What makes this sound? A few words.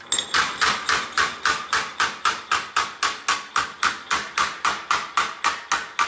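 hammer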